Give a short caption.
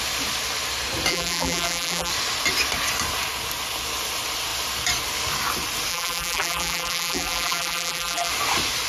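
Salmon and zucchini sizzling steadily in a metal pot, with a metal slotted spoon clicking and scraping against the pot now and then as the food is stirred.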